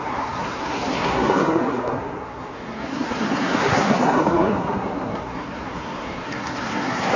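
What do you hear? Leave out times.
Racing recumbent trikes and a faired velomobile passing one after another, each a rising and falling rush of tyre and air noise, with wind on the microphone.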